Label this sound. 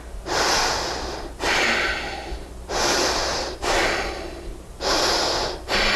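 breathing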